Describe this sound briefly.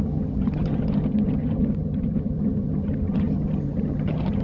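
Steady wind rumble buffeting the microphone of a camera riding on a racing bicycle, with faint scattered ticks over it.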